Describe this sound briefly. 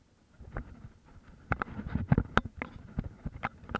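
A KTM off-road motorcycle jolting over a rough forest trail: rapid, irregular knocks and rattles from the bike, over a low rumble of wind and vibration on the camera.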